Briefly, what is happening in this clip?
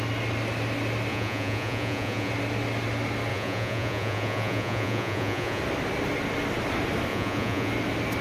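Steady interior noise of an Alstom-built R160A New York subway car.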